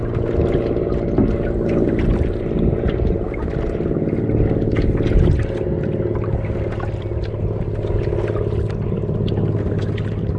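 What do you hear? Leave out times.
Canoe moving across a lake: water lapping and splashing at the hull, with many small irregular splashes, over a steady low hum.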